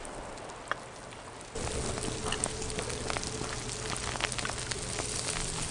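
Wood campfire crackling, with many sharp pops over a steady hiss of burning logs, starting suddenly about one and a half seconds in after a quieter stretch with a single click.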